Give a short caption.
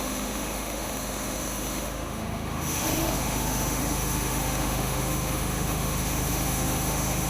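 Ducar SM310 portable band sawmill running steadily, its engine and band blade working through a board.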